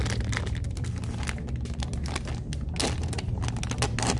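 Shiny plastic blind-bag packaging crinkling and crackling as it is handled and pulled open, with a louder burst of crackling about three seconds in.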